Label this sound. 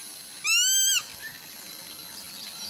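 bird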